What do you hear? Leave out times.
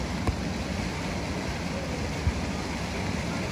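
Steady rush of falling and churning water from a waterfall pouring onto rockwork beside a whitewater raft ride.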